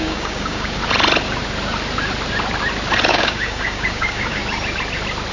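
Giant otter giving two short, rough, pulsed calls about two seconds apart as it investigates an anaconda.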